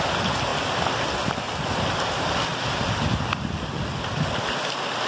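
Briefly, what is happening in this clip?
Heavy rain pouring steadily on foliage and waterlogged ground, a dense continuous hiss.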